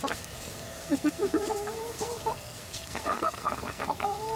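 A flock of hens making sweet little noises: soft clucks and quiet calls while they peck, with a longer rising call near the end.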